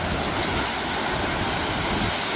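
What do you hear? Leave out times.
Wind buffeting the microphone in uneven low gusts over a steady rushing hiss.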